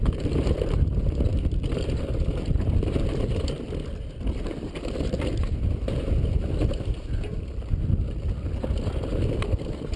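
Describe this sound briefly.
Downhill mountain bike rattling over a rough dirt trail, heard from a camera mounted on the rider: a steady low rumble of tyres and wind on the microphone, broken by frequent sharp knocks from the bike jolting over the ground.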